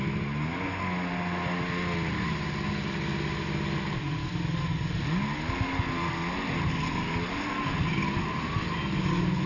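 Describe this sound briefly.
Jet ski engine running at speed, its pitch rising and falling with the throttle, over the hiss of rushing water and spray.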